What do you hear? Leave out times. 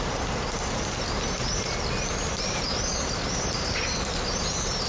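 Looped stock nature ambience: many small birds chirping in short, quick arched notes over a steady background hiss.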